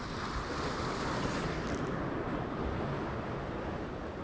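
Ocean surf washing over jetty rocks, swelling about a second in, with wind on the microphone.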